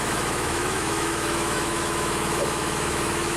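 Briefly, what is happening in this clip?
Single-cylinder diesel engine running steadily, driving a wood grinding mill that turns scrap wood offcuts into sawdust.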